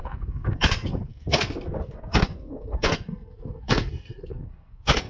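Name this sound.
gun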